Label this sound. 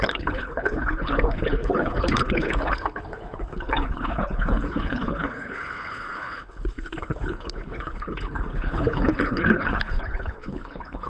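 scuba bubbles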